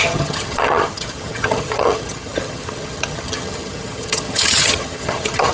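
Raw petai cina (leadtree) pods being snapped, bitten and split open by hand: a few sharp crackling snaps and a longer crisp rasp about four and a half seconds in.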